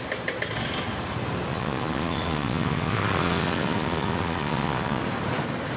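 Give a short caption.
Street traffic heard from a moving motorbike: a steady rush of wind and engine noise, broken by several short horn toots.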